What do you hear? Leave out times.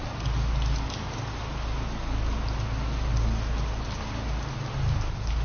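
Steady rain ambience: an even hiss of rainfall with scattered sharp drop ticks and a low rumble underneath.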